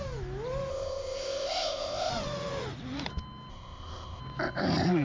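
A man's voice holds one long, wavering, sung-out note for about three seconds. Then comes a click and a thin, steady high tone, and near the end a short, loud groan falling in pitch.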